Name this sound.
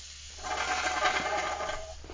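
dripping water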